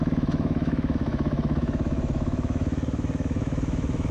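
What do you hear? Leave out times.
A 350 cc dirt bike's engine running on slow single track, its throttle opening and closing so that the note rises and falls again and again.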